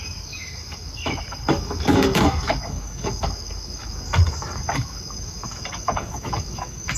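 Steady high drone of insects, with a few short bird chirps near the start. A cluster of knocks about two seconds in is the loudest sound, and lighter clicks follow later: a dog moving on a wooden deck and handling litter by a small wastebasket.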